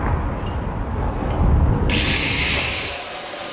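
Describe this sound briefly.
A handheld electric angle grinder cutting into metal.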